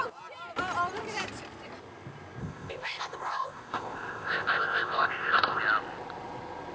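Voices in a Humvee cabin, then from about halfway a thin, hissy military radio transmission lasting about two seconds: one convoy vehicle calling another to pull it out because it is stuck.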